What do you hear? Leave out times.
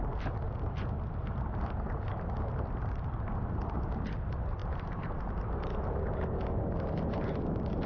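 Scooter ride in heavy rain: a loud, steady rumble of wind buffeting the microphone, with frequent sharp ticks of raindrops striking it.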